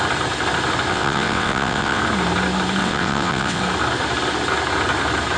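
Drill press running steadily, its bit cutting a 31/64-inch hole in a metal part, with a dull bit that is resharpened soon after.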